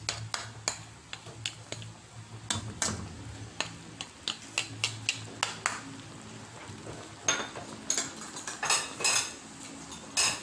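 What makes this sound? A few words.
cooking utensils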